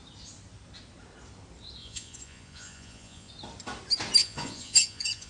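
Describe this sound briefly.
Hands working potting soil and a chili plant in a ceramic pot: scattered scrapes, rustles and sharp clicks.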